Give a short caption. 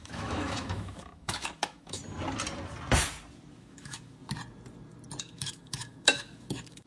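Handling noises in a small room.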